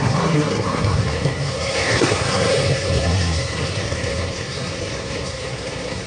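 A steel ladle serving chickpea curry onto a china plate, with one sharp clink against the dish about two seconds in, over a steady low hum.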